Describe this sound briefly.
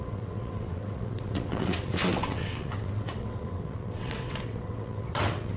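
Metal crutches and a booted foot knocking on a stage floor as someone hobbles in.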